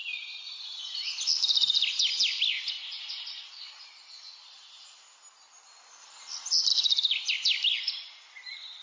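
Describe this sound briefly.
A songbird singing.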